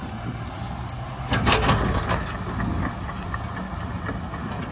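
Heavy diesel engine of earthmoving machinery running steadily, with a louder clatter of knocks and rattles about one and a half seconds in.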